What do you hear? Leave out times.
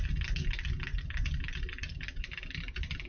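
Continuous rapid typing on a C21 numpad mechanical keyboard fitted with vintage Wyse Cherry MX Black linear switches, lubed and filmed, in an aluminium plate: a dense run of key presses and clacks.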